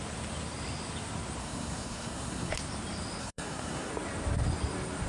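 Outdoor ambience of insects chirping: short high chirps repeating about once a second over a faint steady hiss and a thin high hum. A sharp click about two and a half seconds in and a soft low thump about four and a half seconds in.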